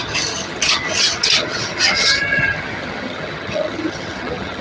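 Scissors snipping through a paper pattern, cutting out the bust dart, in a quick run of short crisp cuts over the first two and a half seconds. A brief high-pitched squeal comes about two seconds in, then it goes quiet.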